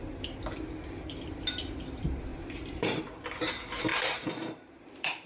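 Kitchen utensils clinking and knocking around a saucepan: light clicks with a sharper clack about three seconds in and another near the end, as a metal measuring spoon and bottle are handled and set down.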